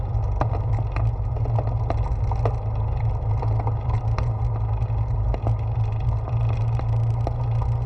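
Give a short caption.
Bicycle tyres rolling over wooden boardwalk planks, heard through a handlebar-mounted GoPro: a steady low rumble with many irregular clicks and knocks as the wheels cross the boards.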